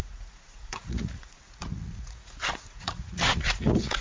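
Basketball being dribbled on a concrete driveway: a string of irregular bouncing thuds, with sneakers scuffing on the concrete, getting louder near the end.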